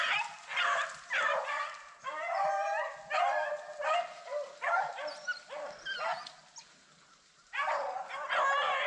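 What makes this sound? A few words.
dogs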